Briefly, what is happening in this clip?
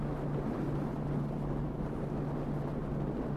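Steady wind noise buffeting a roof-mounted camera microphone on a moving car, mixed with road noise and a steady low hum.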